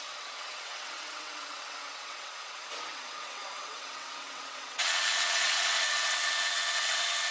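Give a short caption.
A quieter steady machine hum.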